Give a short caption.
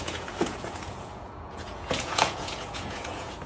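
Pink tissue paper crinkling and a cardboard box's flaps being folded and pressed down by hand.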